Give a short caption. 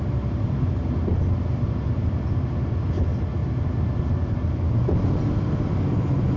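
Cummins ISL9 inline-six diesel of a NABI 40-SFW transit bus, heard from on board while the bus drives, with a steady whine and occasional light knocks over the engine drone.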